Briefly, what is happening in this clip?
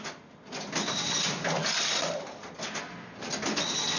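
Fully automatic arch strapping machine running its strapping cycles on a carton, feeding, tensioning and sealing plastic strap with a whirring, clacking mechanism.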